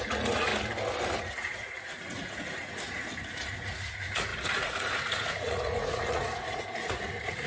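Motorised TrackMaster Thomas toy engine running along plastic track, a steady small-motor whir with rattling. A loud plastic clack right at the start, and sharp clicks about four and a half and seven seconds in.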